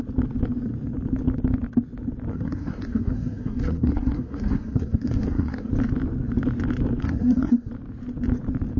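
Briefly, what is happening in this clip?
Mountain bike ridden fast over a dirt forest trail: tyre rumble and frequent knocks and rattles as it hits bumps, under wind buffeting the action-camera microphone and a steady low hum.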